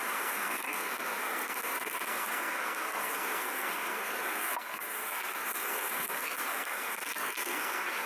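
Kitchen knife slicing cucumber and lettuce on a wooden cutting board: scattered sharp taps, one louder about halfway through and several close together near the end, over a steady rushing of creek water.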